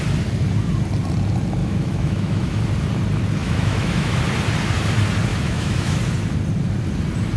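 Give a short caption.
Sea waves washing onto a beach.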